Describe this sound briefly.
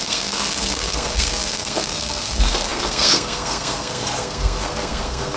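Shredded rubber tree leaves and anchovies sizzling steadily as they stir-fry in a wok, turned over with a spatula.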